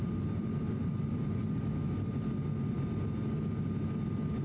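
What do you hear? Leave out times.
Cabin noise inside an ATR 42-600 turboprop airliner on approach: a loud, steady, low drone from its Pratt & Whitney PW127 engines and propellers, with a thin steady whine above it.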